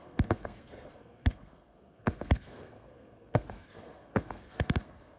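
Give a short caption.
Lynch Imports 'Trifecta' 1.3G consumer fireworks cake firing.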